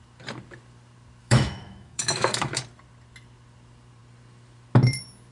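Hammer blows on a steel bushing driver, seating a new starter bushing below the face of the brush plate: a light tap, a hard ringing strike, a quick run of blows, then one last sharp metallic clank about four and a half seconds in.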